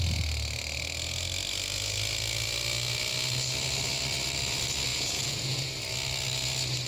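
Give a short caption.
Go-kart engine running at speed on a track.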